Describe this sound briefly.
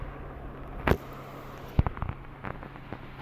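Camera-handling noise: a few sharp knocks and bumps as the phone is moved and a hand reaches in to stroke a kitten on a tiled floor, over a steady low hum.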